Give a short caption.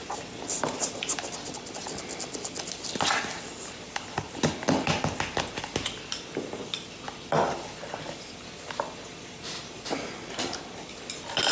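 Scattered clicks and scrapes of chopsticks and a fork against a plate and a paper ramen cup while noodles are eaten.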